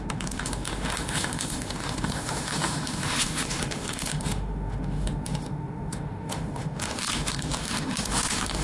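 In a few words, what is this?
plastic packaging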